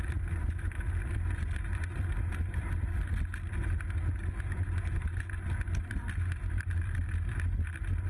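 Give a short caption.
Steady, loud low rumble of wind buffeting and road vibration picked up by a seat-post-mounted GoPro Hero 2 in its housing as the bicycle rolls over a paved path.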